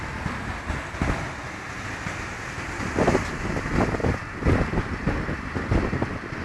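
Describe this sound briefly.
Road traffic passing on a street, with wind buffeting the microphone in irregular gusts.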